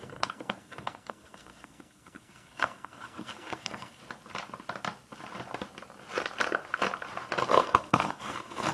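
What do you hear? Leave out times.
Hands opening a trade parcel.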